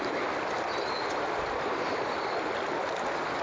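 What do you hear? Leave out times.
Small creek's water running steadily over a shallow streambed.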